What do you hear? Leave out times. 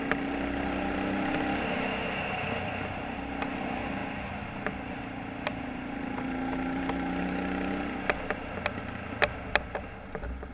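Dual-sport motorcycle engine running while riding a dirt forest road, its pitch rising and falling with the throttle.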